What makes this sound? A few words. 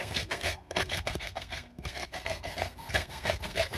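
coconut grater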